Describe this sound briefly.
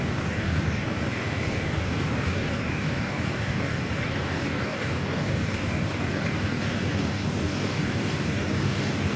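Mahindra Arjun Novo 755 tractor's diesel engine running steadily, heard from the driver's seat.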